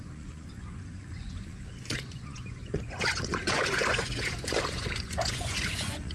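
Water splashing and sloshing in a keep bucket for about three seconds, starting near the middle, as a freshly caught snakeskin gourami goes in. A single sharp click comes just before, over a steady low rumble.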